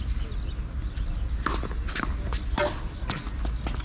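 Tennis ball being struck by rackets and bouncing on the court during a rally: a few sharp knocks about half a second apart, the loudest a little past halfway, followed by lighter clicks.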